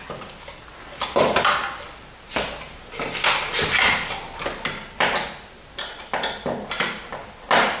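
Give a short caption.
Irregular clicks, taps and short scrapes of hands and tools working on the underside of an upturned office chair's seat, coming in clusters.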